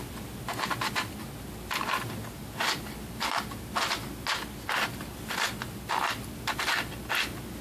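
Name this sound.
gears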